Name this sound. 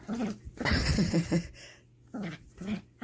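dog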